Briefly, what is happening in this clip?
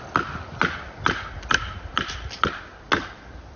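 Firewood being split into kindling.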